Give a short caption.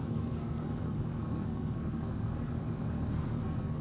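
Steady, loud city background noise: a constant rumble with a low hum running through it, typical of traffic and machinery.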